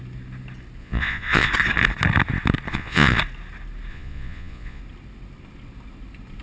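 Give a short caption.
Off-road vehicle's engine running steadily at low speed, heard from inside the cab on a rough dirt track.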